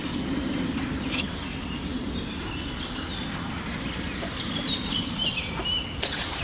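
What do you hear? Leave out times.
Small birds chirping on and off over a low steady hum.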